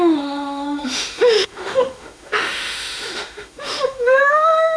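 Muffled, wordless voices of two girls with their mouths stuffed full of marshmallows: a long held hum at the start, breathy wheezing laughter in the middle, and a long rising muffled cry near the end.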